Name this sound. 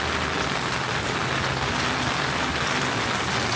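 rain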